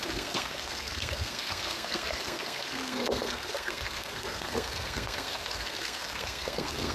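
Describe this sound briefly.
Shallow rocky stream running steadily over stones, with splashing as hands grope among the rocks underwater.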